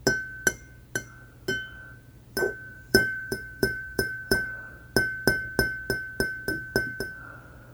Sound effects > Objects / House appliances
GLASImpt-Samsung Galaxy Smartphone, MCU Taps Nicholas Judy TDC
Glass vase taps.
foley, glass, Phone-recording, tap, vase